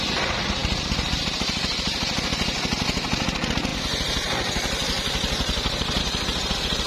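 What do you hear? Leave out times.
Homemade engine-driven circular sawmill cutting logs: the engine's steady throb runs under the hiss and whine of the large circular blade biting through the wood. The blade's tone shifts as cuts change.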